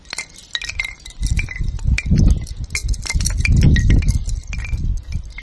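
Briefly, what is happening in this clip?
Bamboo wind chime stirred by the wind: hollow bamboo tubes and the clapper knocking together in irregular clacks, each with a short ringing tone.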